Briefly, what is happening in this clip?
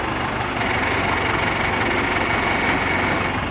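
Heavy engine of a crane vehicle running steadily at a low, even idle while it holds a suspended load.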